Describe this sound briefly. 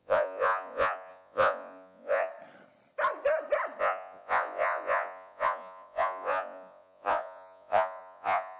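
Hunting dog barking rapidly and over and over at a wild boar, holding it at bay.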